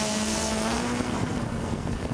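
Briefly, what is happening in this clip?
Multirotor drone's electric motors and propellers humming steadily, their pitch shifting a few times as the rotor speeds change.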